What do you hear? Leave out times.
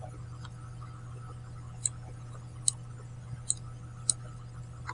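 A computer mouse clicking.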